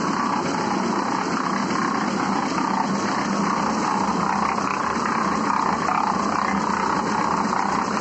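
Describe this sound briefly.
Portable drum concrete mixer running steadily, its drive turning the drum while the blades churn a load of sand-cement mortar.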